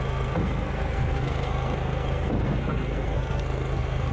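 Boat engine running with a steady low hum, with a few short splashes as a hooked sea catfish thrashes at the surface beside the hull.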